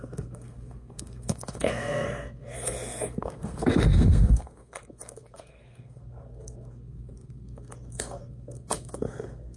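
Packaging being handled and torn open by hand: irregular crinkling, scraping and tearing, with a loud rubbing burst about halfway through and scattered small clicks afterwards.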